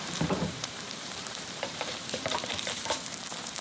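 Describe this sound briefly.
A vegetable pancake frying in oil on high heat.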